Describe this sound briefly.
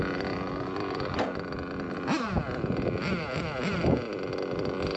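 Two-stroke Samurai RM .21 nitro engine in a Losi 8ight-T truggy revving in sharp throttle blips, the pitch falling back after each, as it is warmed up.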